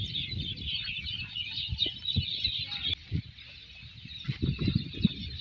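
A chorus of many small birds chirping and twittering, with low thumps and rustling underneath that are loudest a little after the middle.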